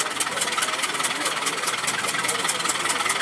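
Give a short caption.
Engine of a vintage WD large motor plough running at work.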